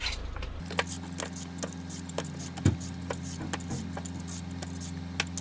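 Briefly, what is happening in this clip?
Paper and plastic grocery packaging being handled, crinkling and rustling with sharp clicks and light knocks. After a cut come kitchen-sink sounds.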